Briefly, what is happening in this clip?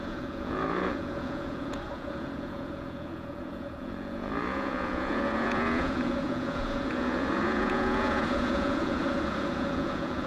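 Yamaha YZ250F dirt bike's single-cylinder four-stroke engine under hard riding, its note rising and dropping in about seven surges as the throttle is opened and eased.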